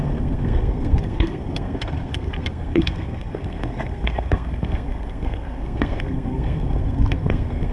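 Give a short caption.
Wind rumbling on the microphone of a camera carried along at walking pace.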